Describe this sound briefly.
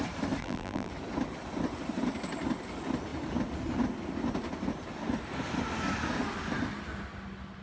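Amtrak passenger train passing at speed. It builds up.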